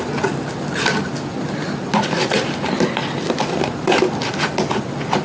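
Scissors snipping into a cup to cut a hole: a string of faint, irregular snips and clicks, a few seconds apart at most.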